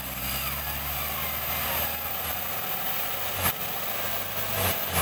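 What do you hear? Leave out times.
Engine of a Toyota Land Cruiser 40-series 4x4 running at low revs as it crawls up a muddy slope on its front winch cable.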